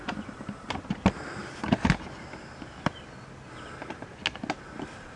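A handful of light, scattered clicks and knocks of handling over faint room tone, the loudest around two seconds in.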